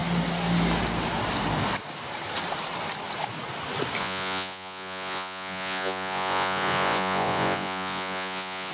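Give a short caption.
Floodwater rushing and splashing at a leaf-blocked roadside drain, an uneven noise that swells and dips, with wind buffeting the microphone.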